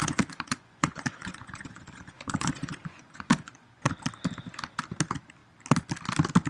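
Typing on a computer keyboard: runs of quick keystrokes, with short pauses between the runs.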